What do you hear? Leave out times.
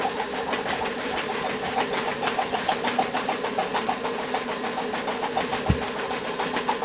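Small PM Research 6CI horizontal model steam engine running with its cylinder drain valves open: a rapid, even chuffing over a steady hiss of steam, as condensation is still being blown out of the line.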